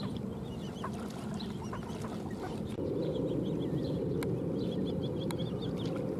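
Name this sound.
duck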